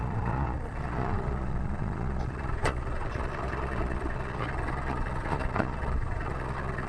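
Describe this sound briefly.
David Brown tractor engine running, heard from inside the cab, with a few sharp clanks.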